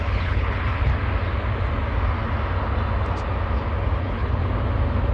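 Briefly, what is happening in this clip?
Distant log train led by TasRail TR class diesel locomotives passing, a steady low rumble.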